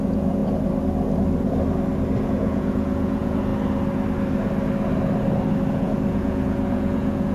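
A steady low mechanical hum holding several fixed pitches at an even level, without change or interruption.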